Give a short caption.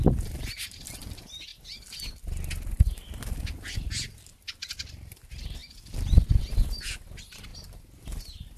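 Eurasian siskins fluttering their wings close by as they land on and take off from seed feeders.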